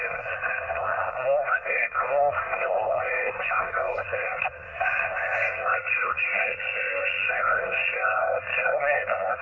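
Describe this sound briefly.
Voice of a distant amateur radio station coming from a portable shortwave transceiver's speaker.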